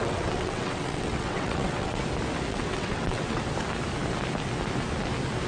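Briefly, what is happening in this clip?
Steady hiss with a few light, irregular clicks scattered through it.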